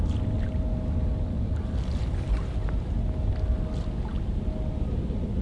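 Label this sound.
duck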